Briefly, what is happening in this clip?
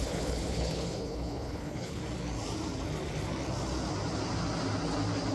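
A field of NASCAR Cup Series stock cars racing past.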